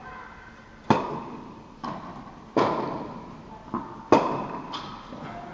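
Tennis rally on an indoor court: three loud racket hits about a second and a half apart, each followed by a softer ball bounce, all echoing in the large hall.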